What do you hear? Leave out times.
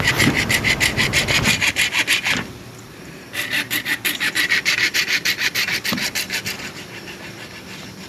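Hacksaw cutting plastic electrical conduit pipe.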